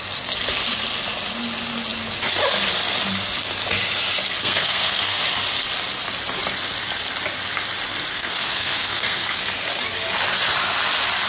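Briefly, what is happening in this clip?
Raw chicken pieces sizzling in hot oil in a kadai, a loud steady frying hiss. A metal ladle stirs and turns the pieces, with occasional light clicks and scrapes against the pan.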